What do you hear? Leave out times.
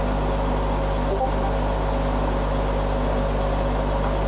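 Steady low electrical hum with hiss, the noise floor of a webcam recording. A few faint clicks sound over it as over-ear headphones are handled close to the microphone.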